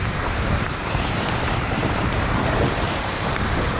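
Wind buffeting the microphone in a steady rumble, over the wash of small waves running up the sand.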